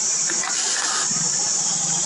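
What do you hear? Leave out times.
Insects shrilling steadily at a high pitch.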